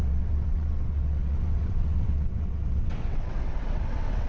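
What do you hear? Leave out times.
A car driving, heard from inside the cabin: a steady rumble of engine and tyres.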